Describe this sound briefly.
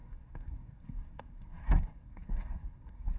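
A hiker's footsteps on a rocky dirt trail, with irregular knocks and rubbing against a body-worn action camera.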